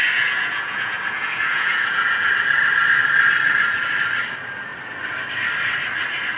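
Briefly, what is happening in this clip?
Wheels of a long train of HO-scale hopper cars rolling on model track.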